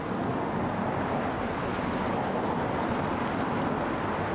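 Road traffic noise: a steady rush of vehicle engines and tyres passing nearby.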